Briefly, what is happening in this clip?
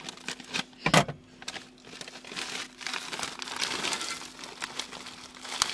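Plastic bag of frozen mixed vegetables crinkling as it is opened and handled.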